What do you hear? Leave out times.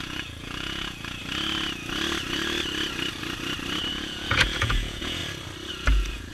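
Honda CRF230 dirt bike's single-cylinder four-stroke engine revving up and down as it is ridden along a rough trail.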